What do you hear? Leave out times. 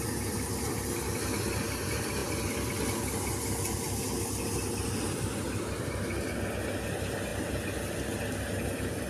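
Tractor-driven Bhagat wheat thresher running steadily under load, its tractor engine and spinning drum and blower making an even mechanical drone with a hiss of chaff blowing out.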